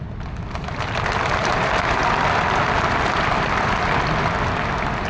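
Large crowd applauding, swelling about half a second in and slowly dying away.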